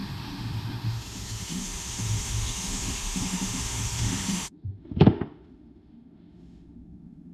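Kitchen faucet running into a stainless-steel sink while a small cleaned catfish is rinsed under the stream. The water stops abruptly about four and a half seconds in, followed by a single sharp knock.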